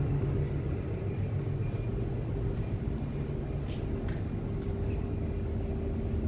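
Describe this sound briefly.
The vessel's diesel engine droning steadily with a constant low hum, with strong wind rumbling on the phone's microphone.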